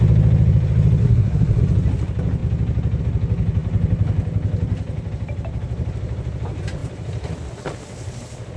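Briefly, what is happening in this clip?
Gusty wind buffeting the phone's microphone: a loud low rumble that swells and fades with the gusts.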